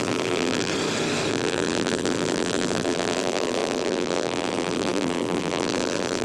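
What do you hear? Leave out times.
Big-block mega mud truck engine running at high revs, its pitch wavering up and down as the throttle is worked.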